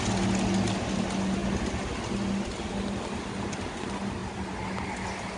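A flock of pigeons taking off, their wingbeats a flutter that fades over a few seconds as the birds scatter, over a low, steady vehicle-engine hum.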